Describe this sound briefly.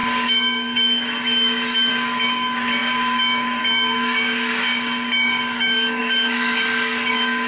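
Steam locomotive pulling away, hissing loudly from its open cylinder cocks, with a rhythmic pulsing of exhaust chuffs. A steady hum and high whine sit underneath.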